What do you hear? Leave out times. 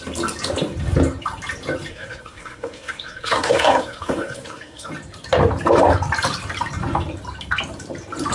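Shallow bath water sloshing and splashing in irregular swishes as a pet rat paddles through it, with a few louder splashes.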